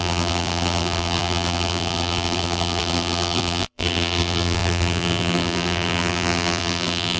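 Steady, loud jet aircraft noise on an airport apron. It breaks off for a moment about three and a half seconds in, and after that a low hum rises in pitch and then holds steady.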